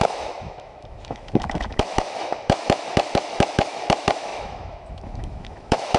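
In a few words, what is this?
pistol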